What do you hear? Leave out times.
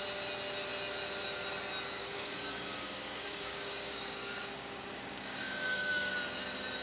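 Heavy crane machinery running.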